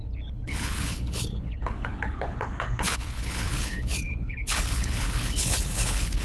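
Small hand trowel scraping and smoothing wet mortar, in repeated strokes with a long final smoothing stroke, plus a few light clicks of the blade about one and a half to two and a half seconds in.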